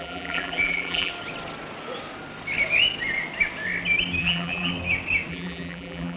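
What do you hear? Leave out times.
Birds chirping in quick, short rising and falling calls, with a few longer whistled notes.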